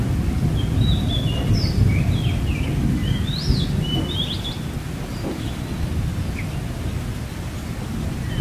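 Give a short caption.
Steady rain hiss with an uneven low rumble beneath it. Small birds chirp in quick runs of short, high notes.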